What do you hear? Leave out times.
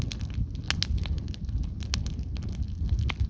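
A sneaker burning in an open fire, crackling and popping irregularly over a low steady rumble.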